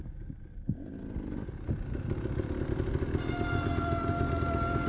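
Dirt bike engine running and growing louder; from about three seconds in it holds steady high revs with a steady whining pitch.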